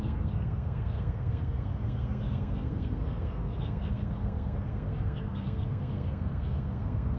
In Riverside Park, Under the bridge, Traffic Sound
Zoom H4n +Rode NT4
New Taipei City, Taiwan, 19 January, 15:26